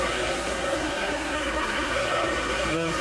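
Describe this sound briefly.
Unmanned crop-spraying helicopter flying over the fields, its engine and rotor giving a steady drone with a few held tones as it sprays pesticide.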